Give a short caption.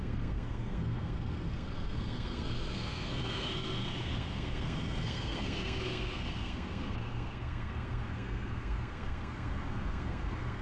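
Steady low rumble inside an electric locomotive's cab running along the track.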